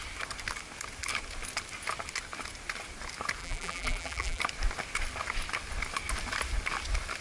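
Hooves of two horses striking a wet paved road: a quick, uneven clatter of sharp hoof strikes, several a second, over a low rumble.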